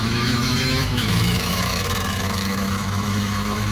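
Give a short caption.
Level crossing barrier boom rising.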